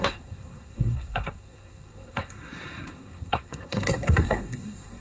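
Light, irregular taps and clicks of makeup being handled: a silicone brush picking up glitter from an eyeshadow palette. A cluster of louder taps comes about four seconds in.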